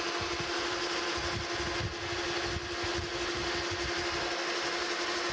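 Metal lathe running with its chuck spinning round bar stock, no cut being taken: a steady machine hum with one constant tone.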